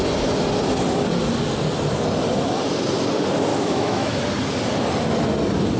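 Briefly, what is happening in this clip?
Twin MiG-21 jet engines on a converted T-34 tank running at full throttle: a loud, steady rush of jet blast carrying injected water into a burning oil well.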